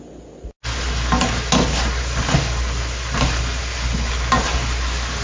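Squid, bean sprouts and vegetables in sauce sizzling in a frying pan. From about half a second in, a spatula stirs and tosses them, with about six short scrapes and knocks against the pan.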